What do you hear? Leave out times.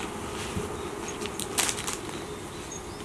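Kitten batting and kicking at a string cat toy: scattered scratchy rustles and sharp clicks.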